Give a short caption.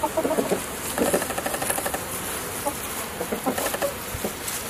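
Chickens clucking faintly in short, scattered runs.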